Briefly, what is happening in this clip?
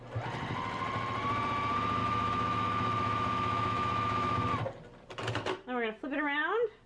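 Juki TL-2010Q straight-stitch sewing machine stitching down a folded fabric strip in five separate runs.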